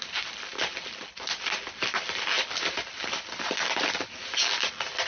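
Tightly sealed plastic wrapping being crinkled and torn open with the fingers: an irregular run of sharp crackles, loudest near the end.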